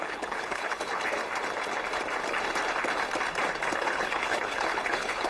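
A roomful of people applauding, many hands clapping steadily.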